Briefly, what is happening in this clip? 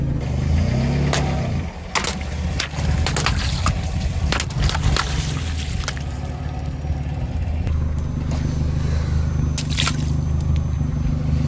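A car's engine running steadily while its tyre rolls over objects on asphalt, crushing them with sharp crackles, snaps and scraping.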